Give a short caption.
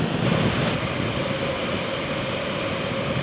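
Crinkling and rustling as a coffee sachet and gear are handled.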